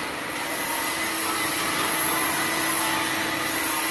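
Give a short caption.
TIG welding: a steady hiss from the torch over a constant hum.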